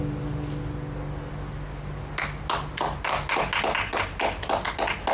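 Final acoustic guitar chord ringing out and fading away, then, about two seconds in, hand clapping starts at about three to four claps a second.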